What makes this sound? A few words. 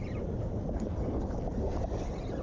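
wind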